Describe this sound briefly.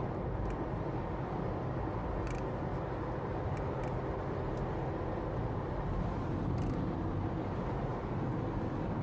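Steady road and engine noise heard inside a car cabin while driving at highway speed.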